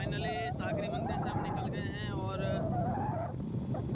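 A man talking over the steady rush of wind and road noise of a moving motorbike, with the speech pausing briefly near the end.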